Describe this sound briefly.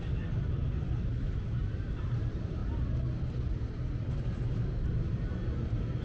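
Busy outdoor city ambience: a steady low rumble with passers-by talking.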